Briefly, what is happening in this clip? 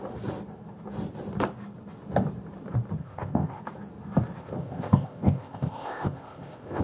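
Irregular clicks, knocks and creaks of silicone office-chair casters being handled, with plastic parts clacking together and rubbing.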